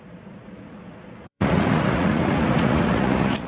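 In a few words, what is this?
rifle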